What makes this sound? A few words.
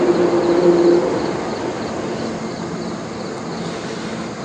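cricket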